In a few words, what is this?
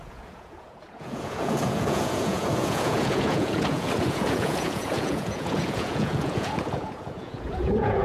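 zebra herd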